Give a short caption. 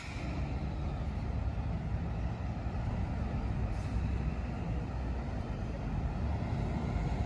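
City street traffic: the steady low rumble of passing vehicles and buses.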